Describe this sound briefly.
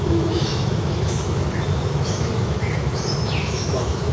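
Honeybees buzzing around a Warre hive, a steady low hum.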